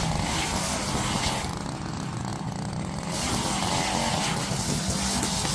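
Small petrol engine of lawn-care equipment running steadily under load, with the high hiss dropping away briefly about one and a half seconds in.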